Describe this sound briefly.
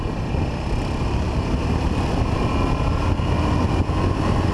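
1979 Yamaha XT 500's air-cooled single-cylinder four-stroke engine running under way on the open road.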